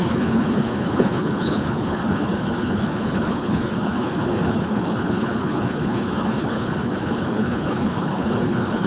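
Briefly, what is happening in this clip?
Steady running noise of a Daejeon Metro Line 1 subway train heard from inside the car as it travels through a tunnel: wheels on rail and running gear.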